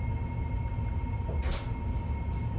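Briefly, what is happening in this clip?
Cabin sound of a CRH380B high-speed train.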